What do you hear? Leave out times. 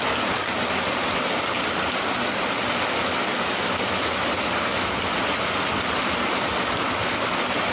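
Steady rain falling, an even, unbroken hiss of rainfall.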